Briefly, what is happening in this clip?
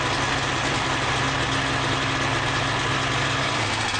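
Ultralight aircraft's pusher engine idling steadily, propeller turning.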